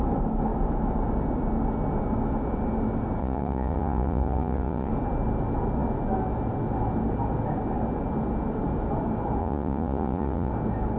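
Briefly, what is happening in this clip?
Onboard running noise of a Sotetsu 8000 series electric train with Hitachi GTO-VVVF control, running steadily with wheel and rail rumble.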